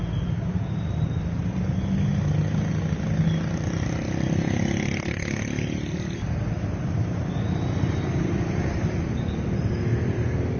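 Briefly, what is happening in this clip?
Dense street traffic in a jam: many small motorcycle engines and cars running and moving off, with tyres on a wet road.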